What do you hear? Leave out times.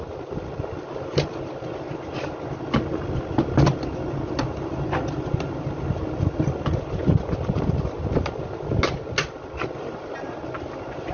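Workshop handling sounds: scattered sharp clicks and knocks of tools and metal parts against a steady low hum.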